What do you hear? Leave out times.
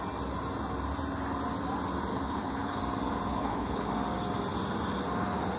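Motorcycle engine running in the street, a steady low hum.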